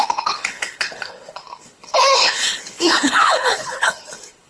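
A baby laughing in two short squealing bursts about two and three seconds in. Before them come light, quick clicks of dry dog kibble as a dog noses into the bin.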